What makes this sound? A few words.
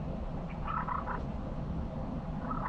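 animal call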